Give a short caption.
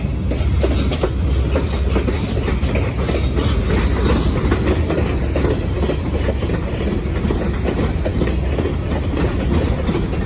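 Huron Eastern diesel locomotives pass with a deep engine rumble.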